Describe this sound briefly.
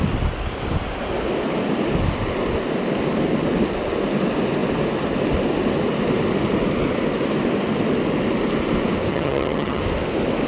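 Steady rush of a shallow river riffle running over rocks, with wind buffeting the microphone.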